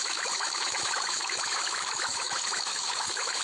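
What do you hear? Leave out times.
Aquarium water bubbling and trickling steadily, with a dense patter of many small bubbles, as from an air-stone bubble column.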